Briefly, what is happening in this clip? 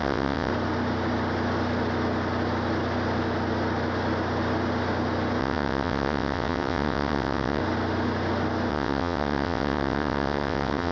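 Engine of a Wood-Mizer LT15 portable band sawmill running steadily at speed.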